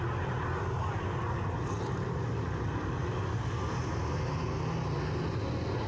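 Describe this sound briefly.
A pack of speedway saloon cars racing on a dirt oval, their engines together making a loud, steady noise with no let-up.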